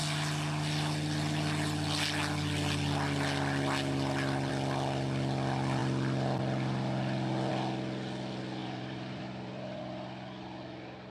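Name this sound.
propeller airplane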